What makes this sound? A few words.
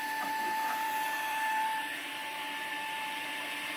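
hand tools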